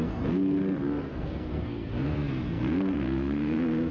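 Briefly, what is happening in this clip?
Dirt bike engine heard from on the bike itself, revving hard with its pitch climbing and dropping back again and again as the rider works the throttle around a motocross track.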